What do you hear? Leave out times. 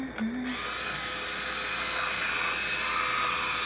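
Electric wine opener set on the bottle with a few knocks.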